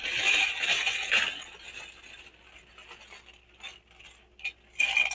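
Small plastic Mega Construx building pieces clattering as they are poured out of a plastic bag onto the table: a dense rattle for about two seconds, then scattered clicks of single pieces. A plastic bag rustles briefly near the end.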